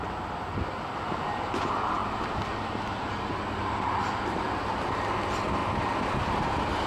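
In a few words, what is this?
ambient noise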